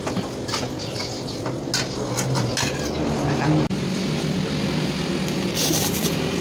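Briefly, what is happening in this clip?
Serving utensils clinking and scraping against a metal wok and a ceramic bowl as noodle soup is dished up.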